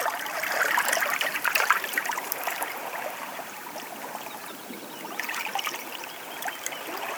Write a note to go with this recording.
The lapping of the waves. Легкий плеск морских волн.